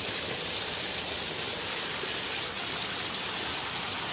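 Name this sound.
water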